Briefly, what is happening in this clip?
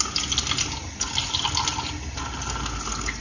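Bathroom tap running into a sink while hands splash water onto the face to wet it before lathering, with irregular splashes over the running water.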